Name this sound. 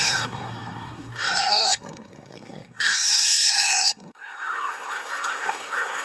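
animal calls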